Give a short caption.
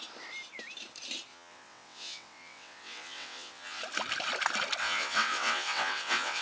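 Water poured into an empty cast-iron cauldron, splashing on the metal bottom.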